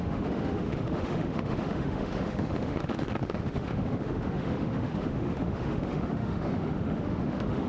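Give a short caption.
Wind rushing over the microphone of a camera on a motorcycle riding at highway speed, with the steady drone of the Honda CB1000R's engine and tyres underneath. A faint steady whine comes and goes.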